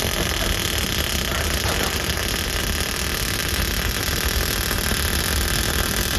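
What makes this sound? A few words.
MIG welder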